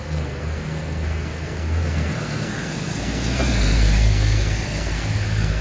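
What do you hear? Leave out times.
Street traffic.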